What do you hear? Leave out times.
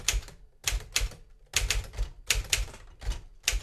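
Smith-Corona Silent-Super manual typewriter being typed on.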